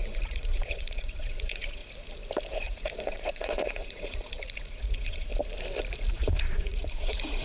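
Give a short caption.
Water sounds picked up by a camera held under the surface among swimming snorkellers: a steady wash of water noise dotted with sharp clicks and knocks.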